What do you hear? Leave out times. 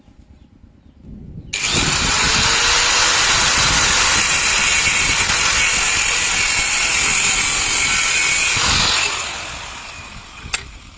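Angle grinder cutting a steel plate held in a vise, in two runs.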